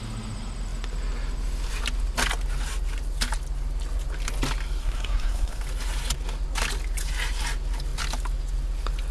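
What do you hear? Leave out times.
A small hand tool scraping and digging into wet, packed privy dirt: irregular scrapes and crunches of soil, over a steady low hum.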